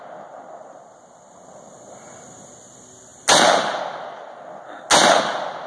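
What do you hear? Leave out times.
AR-15-style rifle firing three single shots.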